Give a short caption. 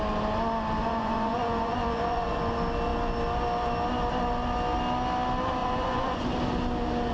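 Turbocharged 4G15 four-cylinder engine of a Mitsubishi Colt Ralliart race car, heard from inside the cabin. It runs hard at full throttle under boost in third gear, its pitch rising and dipping slightly.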